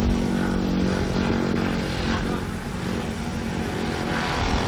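A steady low engine drone, with a couple of faint clicks about one and a half seconds in.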